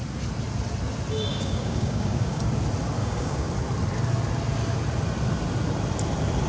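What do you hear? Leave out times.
Steady low outdoor rumble of background noise.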